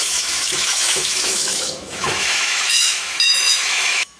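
Water running steadily from a tap into a sink, stopping abruptly near the end.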